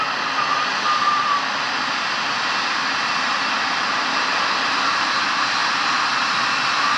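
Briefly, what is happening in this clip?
Boeing 777F freighter's GE90 turbofan engines running at taxi power: a steady rushing noise with a high whine, growing louder as the jet taxis closer.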